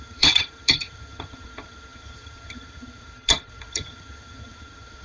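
Two sharp metallic strikes of a hammer on a hand impact driver, about three seconds apart, each followed by a lighter click or two, as the driver breaks loose the tight cover screws of a Mikuni watercraft carburetor.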